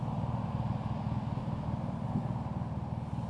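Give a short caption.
BMW R nineT's air/oil-cooled flat-twin boxer engine idling steadily, with a steady hiss of heavy rain over it.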